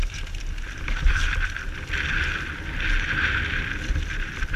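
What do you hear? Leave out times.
Downhill mountain bike descending a rough, rocky trail, heard from a helmet camera: wind rumbles on the microphone, with frequent jolts and knocks from the bike over rocks and a high buzz that swells and fades.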